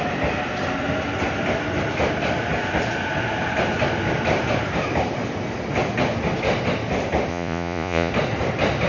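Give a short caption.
Limited Express Tokiwa electric train moving along the platform and gathering speed.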